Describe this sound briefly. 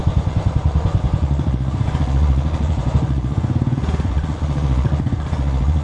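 Royal Enfield BS3 single-cylinder engine firing up through its stock exhaust and ticking over with a steady thump.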